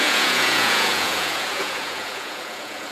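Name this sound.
car engine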